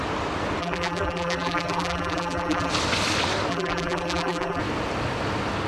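Steady wind rushing over the microphone, with a brief louder gust about halfway through.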